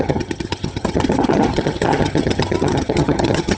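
Electropneumatic Adrenalin Featherlite Angel LCD paintball marker and others on the field firing rapid strings of shots, a dense, fast clatter of pops.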